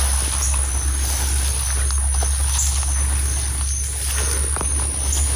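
Footsteps walking through wet grass: irregular soft steps and rustles, over a low steady rumble.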